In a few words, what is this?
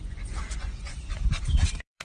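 puppy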